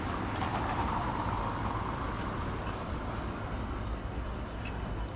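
City street traffic on wet roads: a steady low rumble, with the tyre noise of a passing vehicle fading away over the first two or three seconds.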